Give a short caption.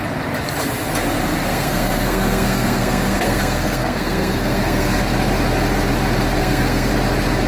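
Scania G490 truck's 13-litre straight-six diesel engine running at idle, a steady low hum that shifts in level a few times. A few light clanks are heard.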